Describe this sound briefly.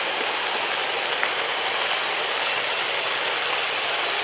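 Steady forest background hiss, with a few short, high, downward-sweeping chirps.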